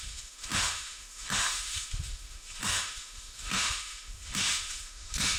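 Wood being chopped by hand with a blade: seven sharp strikes, a little under a second apart.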